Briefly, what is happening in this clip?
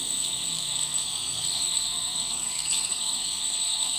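Small toy quadcopter's four electric motors and propellers spinning on the ground, a steady high-pitched whine whose pitch shifts slightly.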